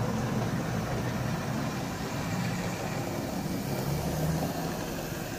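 Bachmann Class 66 OO gauge model diesel locomotive running on the layout track: a steady whirr and hum from its electric motor and gearing, with the rumble of its wheels on the rails. It is DCC Ready with no sound decoder fitted, so what is heard is the running mechanism, not engine sound.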